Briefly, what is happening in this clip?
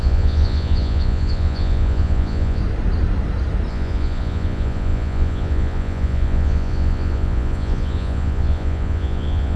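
Steady rushing roar of a waterfall, heaviest in the low end. Over it, a small bird chirps repeatedly.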